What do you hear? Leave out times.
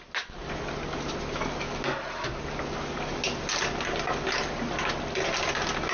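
Steamed clams being stirred with a wooden spoon in a stainless steel pot: a long run of quick, irregular clicks and clatters as the shells knock against each other and the pot's side.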